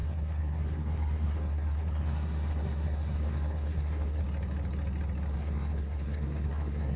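Mid-1950s Buick's engine idling with a loud, low, steady exhaust note that cuts off suddenly near the end.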